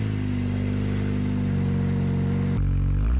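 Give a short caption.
Jeep Wrangler JL running with a straight-through exhaust, no catalytic converter and a single Vibrant muffler. It starts with a steady drone.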